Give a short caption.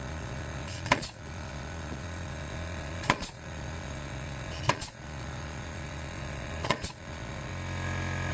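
A Bostitch Strapshot pneumatic metal-connector nailer firing nails through steel joist hangers into timber joists.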